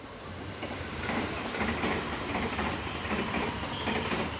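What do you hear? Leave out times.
Electric commuter train passing close by, its wheels clacking over the rail joints in a quick, even clickety-clack over a low rumble.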